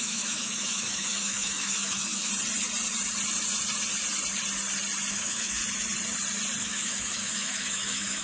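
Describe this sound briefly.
3000 W handheld fiber laser welder welding 6 mm aluminum.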